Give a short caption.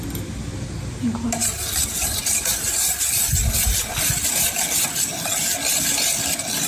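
A wire whisk stirring liquid flan custard of egg, condensed milk and whipping cream in a stainless steel bowl, its wires scraping and clicking against the metal.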